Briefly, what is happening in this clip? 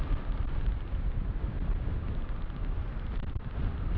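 Wind buffeting the microphone of a moving motorcycle, a heavy low rumble mixed with the bike's running and road noise.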